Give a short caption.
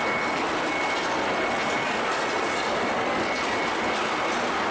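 Medium-frequency induction heating furnace line for forging bars running: a loud, steady machine din with a faint high whine held on one pitch.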